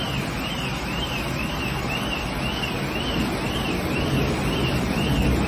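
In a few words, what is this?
siren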